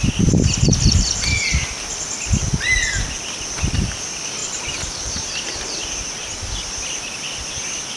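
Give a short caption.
Insects chirping steadily and high in the forest, with a bird giving a few short falling whistled notes.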